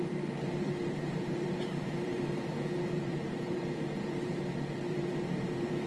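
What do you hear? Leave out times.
Steady cabin noise inside an Airbus A320-232 on the ground: the IAE V2500 engines at idle and the air-conditioning running, a constant hum with a few steady tones over it.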